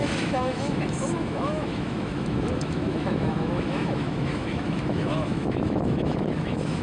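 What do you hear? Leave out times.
Wind buffeting the microphone over steady ship and sea noise, with onlookers' voices faintly in the background.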